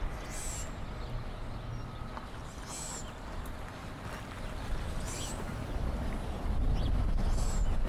Ditmars Steinway, Queens, NY, USA - Birds In Trees With A Hilltop View of Laguardia Airport
Birds In Trees With A Hilltop View of Laguardia Airport